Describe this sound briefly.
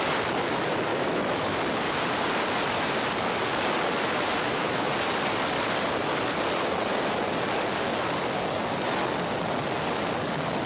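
Steady rushing noise of a helicopter in flight, heard from inside the cabin: engine and airflow blended into an even hiss with no distinct rotor beat.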